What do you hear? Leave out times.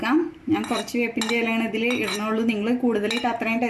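Steel spoon scraping and clinking against a stainless steel bowl and a plate, with several sharp clinks.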